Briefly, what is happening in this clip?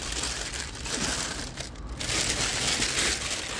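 Handling noise: rustling and crinkling as material rubs against the microphone of a hand-held phone while its user walks through a doorway, with many small knocks and clicks and a low rumble.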